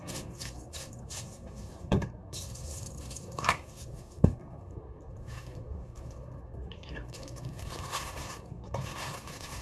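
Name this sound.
plastic glove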